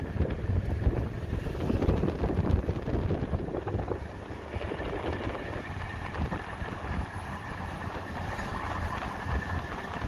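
Steady low rumble of a motor vehicle running. It eases a little about four seconds in, and a faint steady whine comes in after that.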